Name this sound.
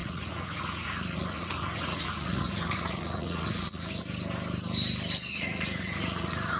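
animal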